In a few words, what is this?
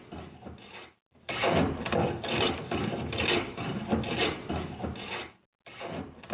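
scraping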